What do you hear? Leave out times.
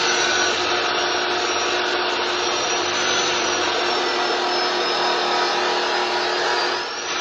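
Bosch GCO 220 abrasive cut-off saw cutting through steel: a loud, steady grinding from the disc, with a high whine that wavers as the blade bites.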